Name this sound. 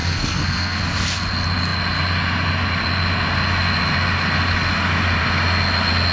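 tractor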